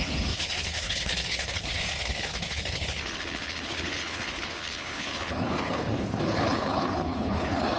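Marine engines of offshore racing powerboats, cut together from several scenes. First a low rumble of boats idling at the dock. Then a light helicopter passes over. From about five and a half seconds in, a boat runs by at speed, its engines loud under the rush of spray.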